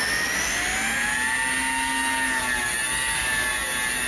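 HCP100S micro RC helicopter flying: a high, steady whine from its motor and rotors that climbs slightly in pitch during the first second or so and then holds.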